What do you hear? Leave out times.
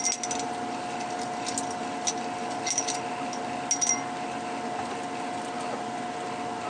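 Metal horse bit clinking as its rings and jointed mouthpiece are handled and scrubbed clean.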